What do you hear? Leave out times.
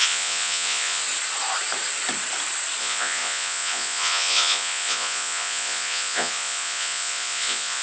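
Gloved hands handling and assembling a Coleman Northstar gas lantern: scattered metal clicks and taps from its cage, cap and gas canister.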